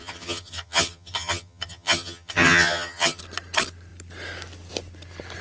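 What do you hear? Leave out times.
A knife blade scrapes down a ferro rod (flint striker) in rapid strokes to shower sparks onto wood shavings, with a few more scattered strikes later.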